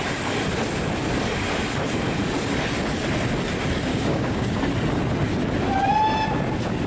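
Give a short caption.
Steam locomotive whistle.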